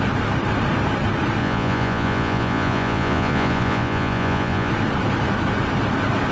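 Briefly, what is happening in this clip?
Steady jet engine noise on an airfield flight line, changing abruptly at several cuts.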